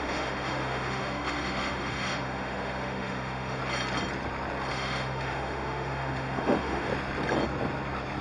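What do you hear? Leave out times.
Wind buffeting the microphone and water rushing and splashing against the hulls of a small trimaran sailing through steep, choppy waves, with a few louder wave slaps.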